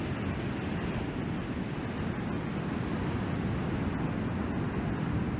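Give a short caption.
Ocean surf breaking and washing up a sand beach.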